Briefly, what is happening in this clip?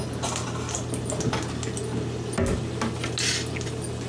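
Whole spices frying in butter and oil in a steel pan: faint scattered crackles and pops over a low steady hum.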